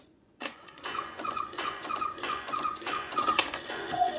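Quail cuckoo clock striking the hour: after a second of near quiet with a few soft clicks, the quail pipes give a rapid run of high two-note quail calls, and near the end the cuckoo begins its lower, slower two-note call for the hour, over the clock's ticking.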